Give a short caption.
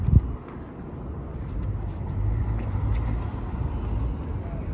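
Road traffic on a city street.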